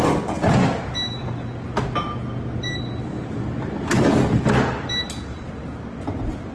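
Kitchen clatter of tongs and a dish being knocked about, then an air fryer's basket sliding back into the unit with a couple of sharp knocks. The air fryer's control panel gives several short, high beeps in between.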